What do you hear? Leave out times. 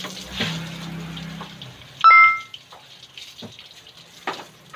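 Water running and splashing as a motor scooter is hand-washed, with scattered small knocks and clinks.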